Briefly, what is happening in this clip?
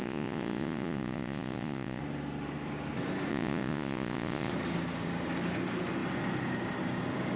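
Snowmobile engine heard from the rider's seat, running steadily along a trail.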